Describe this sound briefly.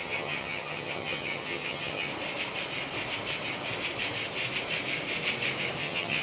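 HO-scale model steam locomotives' DCC sound decoders (a Roco BR 052 2-10-0 and a Fleischmann BR 94 0-10-0T) playing steady rhythmic steam chuffing with hiss through their small speakers.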